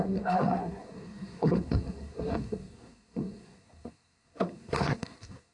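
A series of knocks and thuds, handling noise, with a few sharp clicks near the end.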